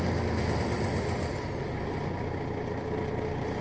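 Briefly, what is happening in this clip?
A 2001 MCI D4000 coach's Detroit Diesel Series 60 inline-six diesel idling steadily.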